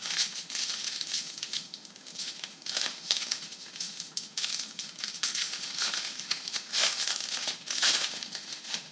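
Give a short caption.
Foil wrapper of a trading-card booster pack crinkling and tearing as it is opened by hand.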